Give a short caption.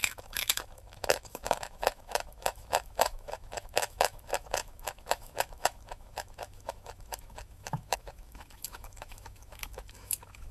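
Chalk being bitten and chewed.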